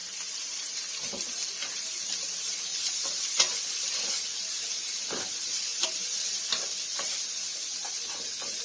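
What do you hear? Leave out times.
Sliced onion and chilies sizzling in hot oil in a wok as they are stir-fried with a wooden spatula, which clicks and scrapes against the pan.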